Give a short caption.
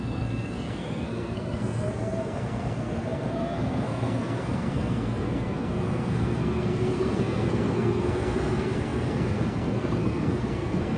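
Tobu 30000-series electric train pulling away from the platform.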